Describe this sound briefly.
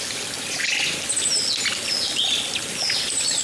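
Many short, high chirps from a group of small forest birds, often falling in pitch and coming close together, over a steady hiss of running water.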